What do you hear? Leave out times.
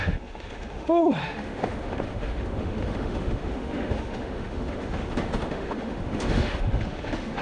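Wind buffeting the microphone and a mountain bike rolling fast down a dirt trail, the bike clattering, with a couple of sharper knocks over bumps.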